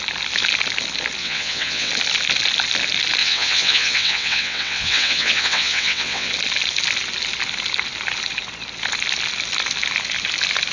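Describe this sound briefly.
Fish frying in about half an inch of oil and butter in a cast-iron skillet over a campfire: a steady, dense crackling sizzle.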